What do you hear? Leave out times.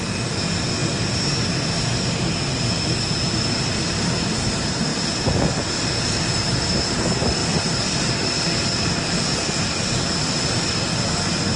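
Aircraft turbine engine running steadily: a loud rushing noise with a high, constant whine over it.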